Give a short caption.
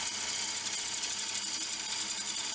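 Small 370 W wood lathe running while a hand-held turning tool cuts a spinning ash bowl blank: a steady motor hum under the hiss and scrape of the cut.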